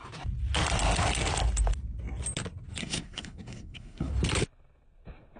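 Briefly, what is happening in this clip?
Cordless Milwaukee Fuel brushless drill running in several short bursts, spinning a wire stripping and twisting bit to strip and twist electrical wires. Hand tools clatter in a tool bag before the first burst.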